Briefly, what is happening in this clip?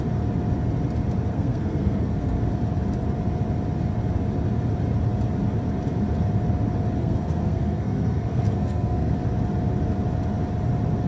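Steady jet engine and airflow roar of a Boeing 787-9 in its climb after takeoff, heard inside the cabin, with a faint steady hum running through it.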